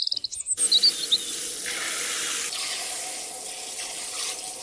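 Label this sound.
salt grinder, tap water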